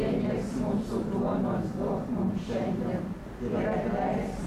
Utena, Lithuania, procession in churchyard